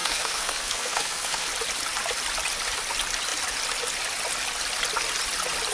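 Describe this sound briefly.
Steady recorded water ambience: an even rushing hiss with faint scattered drips and ticks, unchanging throughout.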